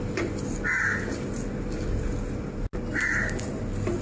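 A crow cawing twice, two short harsh calls a little over two seconds apart.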